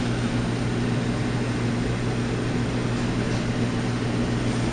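Reef aquarium's pumps and powerheads running: a steady low electrical hum with a hiss over it.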